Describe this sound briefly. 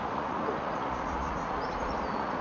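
Outdoor ambience.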